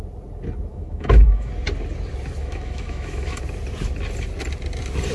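Steady low rumble of a parked car's engine idling, heard from inside the cabin, with one dull thump about a second in and a few light clicks.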